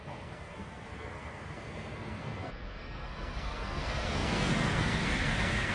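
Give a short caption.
Shinkansen bullet trains going through stations.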